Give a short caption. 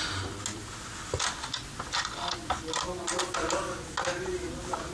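Light, irregular plastic clicks and taps from fingers handling a toy model bus.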